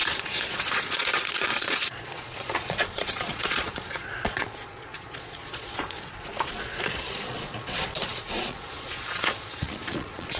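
Plastic sticker packaging crinkling and tearing as a letter-sticker pack is opened and the sheet pulled out. It is loudest for about the first two seconds, then dies down to quieter rustling of the sticker sheet and paper with a few light ticks.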